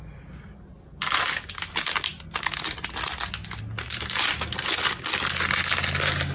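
Thin white plastic packaging wrapper being pulled open and crinkled by hands, a dense, irregular crackling that starts about a second in.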